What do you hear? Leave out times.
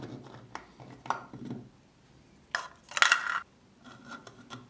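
3D-printed plastic parts of a Bat Signal lamp being handled and fitted together: irregular clicks, taps and scraping as the pieces are pressed and turned into place, with the loudest clatter in two spells.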